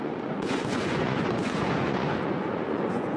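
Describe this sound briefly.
Professional aerial fireworks display.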